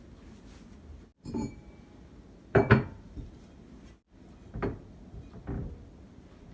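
Kitchen dishware being handled on a counter: a handful of short clinks and knocks as bowls and dishes are picked up and set down. The loudest are two knocks a little after two and a half seconds in.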